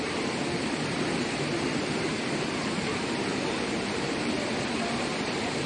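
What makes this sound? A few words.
waterfall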